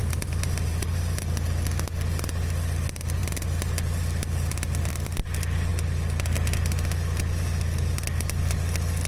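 Stick-welding arc crackling steadily as a rod burns a bead on steel, with one sharp snap about five seconds in. A steady low machine hum runs underneath.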